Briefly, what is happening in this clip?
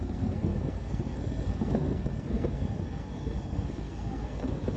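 Riding a 50 cc RKS Azure 50 Pro scooter along a gravel track behind a car.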